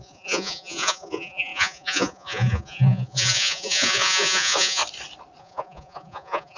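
Close-up eating sounds of biting into and chewing a McDonald's Angus burger, with many short wet clicks and smacks. About three seconds in comes a stretch of paper crinkling lasting over a second as a sheet of paper is handled.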